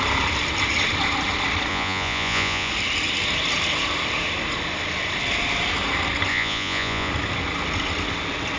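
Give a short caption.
Go-kart motor running at speed, its pitch rising and falling again and again as the kart accelerates and slows through the corners, over a steady rushing noise.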